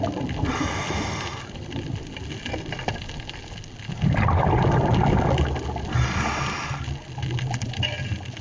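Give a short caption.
Scuba diver breathing through a regulator: a short hiss on each inhale.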